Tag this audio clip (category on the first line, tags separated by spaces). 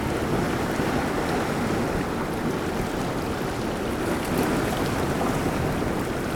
Soundscapes > Nature
ocean seaside waves coast field-recording sea water pipit